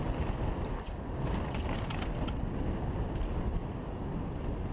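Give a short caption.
Mountain bike descending a dirt singletrack: a steady rush of wind on the camera microphone mixed with tyre rumble over the dirt, with a few sharp clicks and rattles from the bike.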